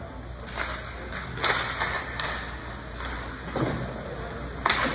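About four sharp knocks and slaps, spread a second or so apart, over a steady low rumble.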